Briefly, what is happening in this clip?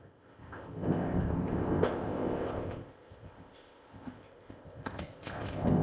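Automatic sliding gangway doors between passenger railway coaches opening and closing.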